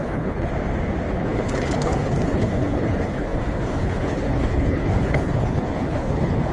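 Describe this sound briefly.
Steady wind rush and road rumble on a helmet-mounted camera as a bicycle rides along a city road in traffic.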